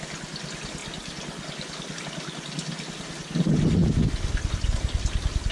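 A man drinking beer from a pint glass in long gulps over a faint steady hiss, with a louder low gulp just before three and a half seconds in.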